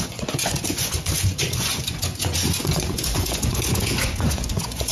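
Two small dogs play-wrestling on a hardwood floor, their claws clicking and skittering on the wood, with soft thuds throughout.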